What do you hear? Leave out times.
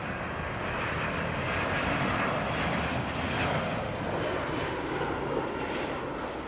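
Boeing 767-200ER airliner's jet engines on landing approach, passing close overhead.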